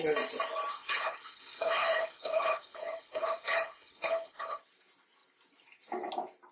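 A metal spoon stirring dal curry in a metal pot, clinking against the sides about twice a second with a ringing tone, over the fading sizzle of a hot mustard-seed and chilli tempering just poured in. The stirring stops about five seconds in.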